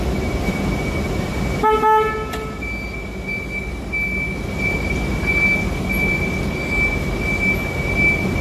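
Nichiyu electric forklift sounding its horn in two short beeps about one and a half seconds in, over a steady low rumble and a thin high steady whine as the truck drives.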